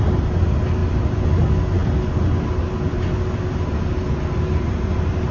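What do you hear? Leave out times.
Interior running noise of a Yurikamome rubber-tyred automated train on its elevated guideway: a steady low rumble with a faint, even whine over it.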